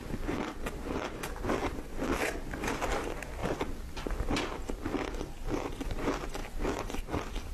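Shaved ice crunching as it is chewed, a dense run of crisp crackles picked up close by a lapel microphone.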